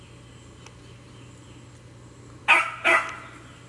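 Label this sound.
dog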